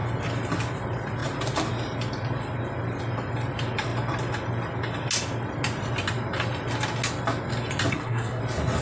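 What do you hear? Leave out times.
Scattered light clicks and taps as the finned aluminium heatsink board and ribbon cable connectors of a Behringer Europower EP4000 power amplifier are handled and fitted back in place.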